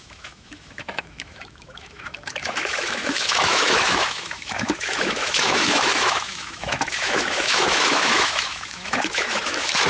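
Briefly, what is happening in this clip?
A plastic bucket bailing muddy water out of a shallow pool.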